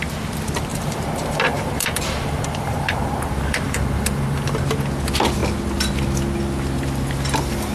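Scattered light metallic clicks and taps of a hand tool being fitted to the 10 mm bolt of the camshaft sensor on a Chevy 4.2 engine, the loudest click about five seconds in. A low steady hum runs underneath.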